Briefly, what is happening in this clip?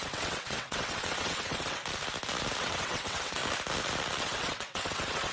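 A long string of firecrackers going off in one continuous rapid crackle of bangs, with a few brief breaks.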